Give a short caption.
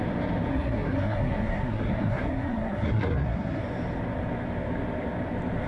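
Steady running hum inside a stopped electric commuter train cabin.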